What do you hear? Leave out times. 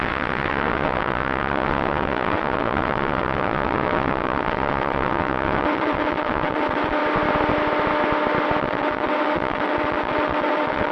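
Electric brushless outrunner motor (Turnigy XP 3536, 1000 kV) and propeller of an RC Super Cub, heard from the onboard camera amid heavy rushing air.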